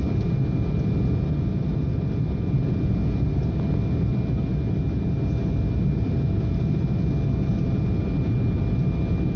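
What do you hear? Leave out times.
Cabin noise of an Embraer 195 on approach, heard from a window seat by the wing: the steady deep roar of its General Electric CF34 turbofans and the airflow, with thin high whines on top.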